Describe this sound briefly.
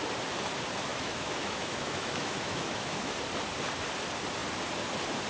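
Steady, even rush of sea surf, with no separate wave breaks standing out.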